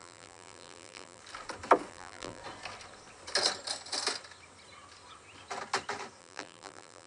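Someone rummaging through a car trunk for a hammer: scattered light clunks, knocks and rustles of things being moved about, with a sharper knock about one and a half seconds in.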